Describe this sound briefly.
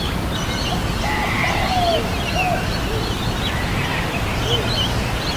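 Outdoor birdsong: many small birds chirping.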